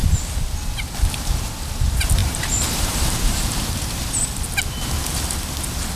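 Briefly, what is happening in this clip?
Small songbirds giving several short, high, thin call notes, plus a couple of quick descending strings of notes, over a steady low rumble.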